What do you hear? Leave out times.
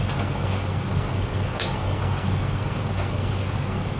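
Potato-and-egg omelet frying in a skillet: a steady sizzle with a few sharp pops.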